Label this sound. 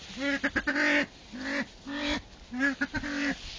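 pheasant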